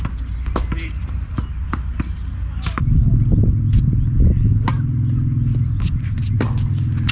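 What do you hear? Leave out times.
Tennis rally on a hard court.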